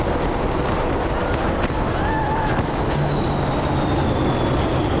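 Open-topped Test Track ride vehicle running at speed on its outdoor loop: a loud, steady rush of wind and rolling noise, with a high whine slowly falling in pitch.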